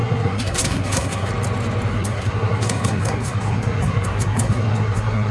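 Bearded dragon biting and chewing chopped salad greens: faint, irregular crisp clicks that start about half a second in, over a steady low hum.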